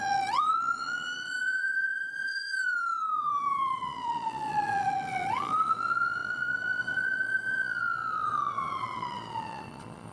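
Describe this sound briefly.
Emergency vehicle sirens wailing.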